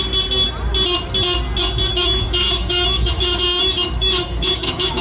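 Car horns of several taxis honking in a quick series of short toots, the horns overlapping, with the cars' engines rumbling underneath.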